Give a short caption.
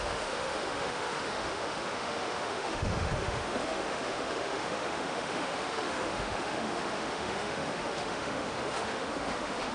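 Steady rushing of a fast, muddy river flowing over rocks, with a few soft low thumps.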